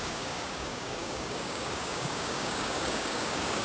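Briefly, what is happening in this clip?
Waterfall's falling water rushing in a steady, very loud noise that slowly grows louder.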